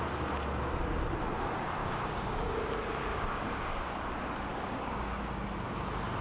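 Sports cars driving slowly past in street traffic, a Mercedes-Benz SLS AMG and then a Porsche 911, engines running with a steady low rumble and road noise.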